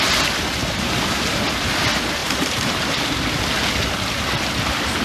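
Steady rushing and churning of Mud Volcano, a steaming, agitated hot-spring mud pool.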